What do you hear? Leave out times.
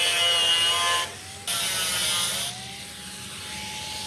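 Angle grinder with a thin cut-off disc cutting along a curve in galvanized steel sheet: a high metallic whine whose pitch wavers as the motor speeds up and slows under load. It stops and restarts several times.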